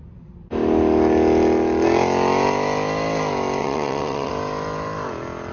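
Supercharged Hemi V8 of a modified Dodge Charger Hellcat Redeye at full throttle. It starts suddenly about half a second in, climbs in pitch and dips back a few times, then fades near the end.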